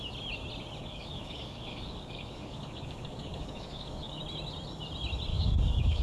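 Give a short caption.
Many birds calling and chirping at once, a steady overlapping chorus of short high calls.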